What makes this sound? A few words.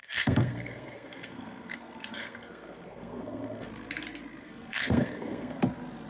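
spinning top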